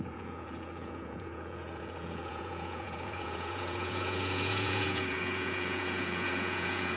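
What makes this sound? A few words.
tractor engine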